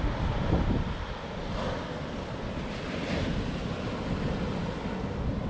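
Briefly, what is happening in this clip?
Surf washing and breaking over a rocky shoreline, with wind buffeting the microphone as a low rumble.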